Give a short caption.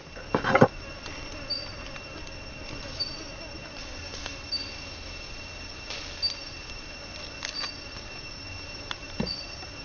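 A cleaver chopping on a wooden board.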